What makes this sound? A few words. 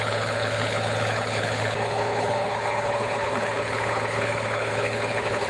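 truck engine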